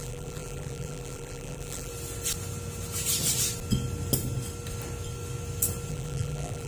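A man eating by hand at a table: a few light taps and clicks against a ceramic plate, a short rustle just past two and a half seconds in, and a soft thump near the end, over a steady background hum.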